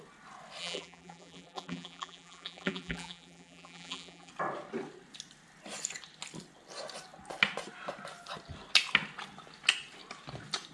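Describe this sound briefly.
Close-up eating sounds.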